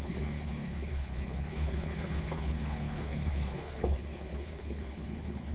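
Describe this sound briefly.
Off-road vehicle's engine running with a steady low rumble while driving, with scattered knocks and rattles from the vehicle over rough ground.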